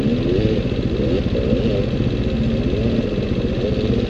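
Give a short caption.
Dirt bike engine running close by, its pitch wavering up and down.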